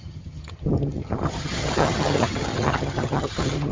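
Strong wind buffeting the microphone: a loud gust comes in about a second in, with a low rumble and hiss that carries on.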